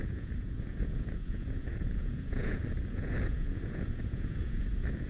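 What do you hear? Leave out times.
Jet ski running at speed over choppy sea: a steady low rumble with a high engine whine that swells now and then, under heavy wind buffeting on the microphone.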